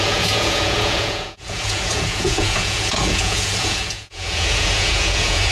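Steady kitchen background hiss, with a few light clinks and one sharp clink about three seconds in as tongs stir the water in a stainless steel pot. The hiss drops out briefly twice.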